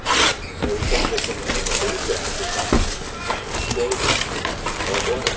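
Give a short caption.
Plastic shrink wrap being torn off a cardboard trading-card hobby box and crinkled in the hand, with scattered short tearing and rustling noises and the cardboard lid being handled.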